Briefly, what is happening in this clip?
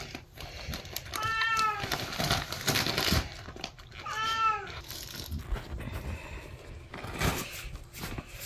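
Wrapping paper crinkling and tearing as a Samoyed noses and paws at a Christmas present.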